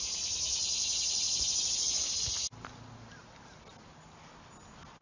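Steady, high-pitched chorus of insects buzzing outdoors, cut off suddenly about two seconds in, leaving faint outdoor background noise.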